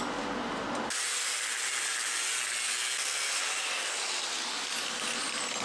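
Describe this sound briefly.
Workshop fabrication sounds in a run of short cuts: a handheld power tool running on steel parts, with sharp metallic clicks and knocks in between.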